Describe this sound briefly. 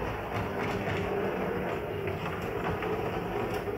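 A model steam tram and trailer running on the layout's track.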